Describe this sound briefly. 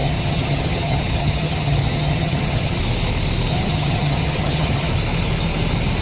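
Intercity coach's diesel engine running low and steady as the bus slowly reverses.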